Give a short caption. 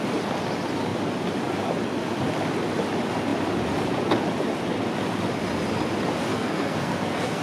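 Motorboats running along a canal: a steady wash of engine and churned-water noise, with a few faint clicks.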